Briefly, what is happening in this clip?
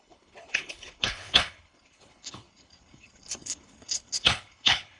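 Sharp chopping strokes at an irregular pace, some in quick runs of three or four.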